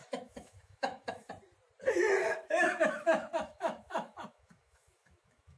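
A man sobbing and wailing in grief: short gasping sobs, a loud drawn-out wail about two seconds in, then quieter sobs dying away.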